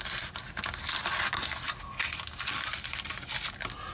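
Stiff plastic blister packaging of trading-card booster packs crinkling and crackling as it is handled and pried open by hand, a quick run of sharp clicks and rustles.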